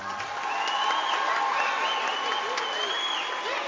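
Audience applause swelling right after the last sung note of a children's choir dies away in the first half second, with high voices calling out over the clapping.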